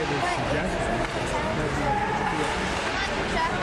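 Indistinct chatter of several spectators talking at once over the background din of an ice-rink arena.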